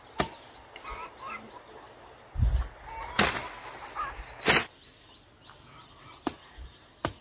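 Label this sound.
machete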